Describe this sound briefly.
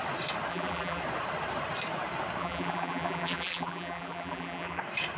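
Cauliflower florets being cut on a boti, the floor-mounted curved blade.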